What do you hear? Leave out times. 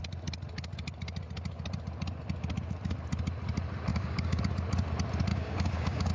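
2003 Harley-Davidson Sportster 883 Hugger's 883cc carbureted V-twin idling through aftermarket slip-on mufflers.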